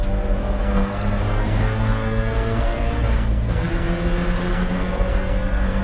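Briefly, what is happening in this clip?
Spec Miata's four-cylinder race engine heard from inside the cockpit.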